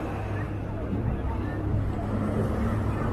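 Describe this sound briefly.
Steady low motorboat engine hum, with the chatter of voices of people nearby.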